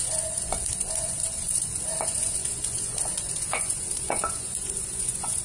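Toasted rice and shredded beef rib sizzling in a hot black pan, a steady hiss. Several light clicks are heard as the meat is scraped off a plate into the pan.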